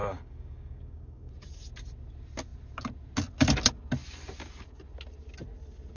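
Car cabin noise: a steady low rumble with scattered clicks and knocks in the middle, the loudest cluster around the middle of the stretch.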